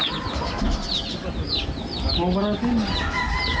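Chicks peeping all around: many short, high, falling peeps repeating without pause. A single lower call stands out a little past the middle.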